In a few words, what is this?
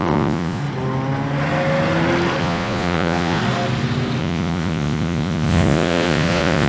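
car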